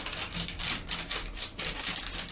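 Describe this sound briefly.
Plastic bag of a flameless ration heater crinkling and crackling as it is handled, lifted, turned over and pressed flat by hand, starting suddenly.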